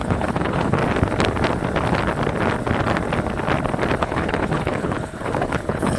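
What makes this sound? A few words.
bicycle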